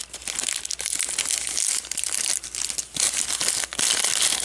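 Thin clear plastic bag crinkling and crackling in the fingers as a small piece of tape is picked off it, with irregular rustles that grow louder near the end.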